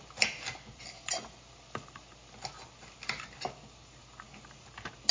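A bowl being handled and shifted about: irregular light knocks, taps and scrapes, with a sharper clink about four and a half seconds in.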